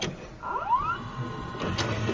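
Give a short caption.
Video cassette recorder mechanism starting to play a tape: a run of sharp clicks and a small motor whirring.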